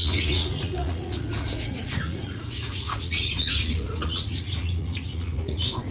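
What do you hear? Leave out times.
Eating with the hand from a metal plate: fingers mixing rice and chewing.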